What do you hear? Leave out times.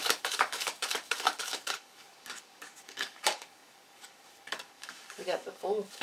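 A tarot deck being shuffled by hand.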